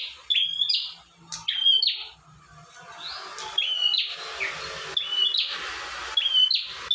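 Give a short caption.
Caged tailorbird (prenjak tamu) singing: loud, sharp, high notes repeated in quick bursts of three to five, with short pauses between bursts.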